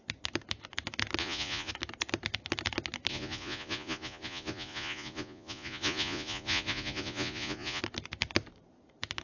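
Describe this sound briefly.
Typing on a custom 3D-printed mechanical keyboard with PBT double-shot keycaps, its case damped with PE foam, Poron tape and a rice-filled cavity, sitting on a bare wooden desk without a mat.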